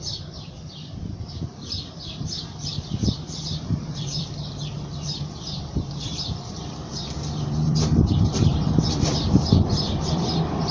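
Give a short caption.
Many small birds chirping busily in the garden trees, rapid high chirps that keep going throughout.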